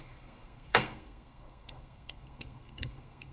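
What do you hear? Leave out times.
Small metal clicks and taps of a screwdriver and fingers working the oil filler plug into a hydraulic bottle jack's body.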